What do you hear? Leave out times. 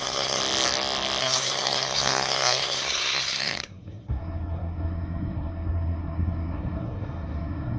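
Electric carving clippers buzzing as they shave the pile of a tufted rug, the pitch wavering slightly under load.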